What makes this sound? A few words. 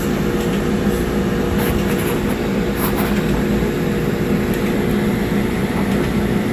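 room hum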